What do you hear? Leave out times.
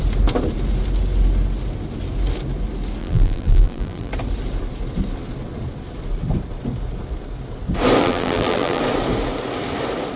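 Rain falling on a car's windshield and roof, heard from inside the car, over the low rumble of the car driving on a wet road.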